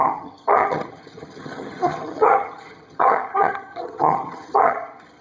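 Young Irish Wolfhound puppy giving a string of short barks, about eight, at uneven intervals.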